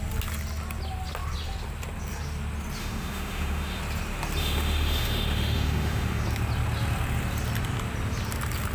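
Plastic toy excavator worked by hand in loose dirt: a few sharp clicks and taps from the plastic arm and bucket as it digs and tips soil into a toy dump truck, over a low steady rumble.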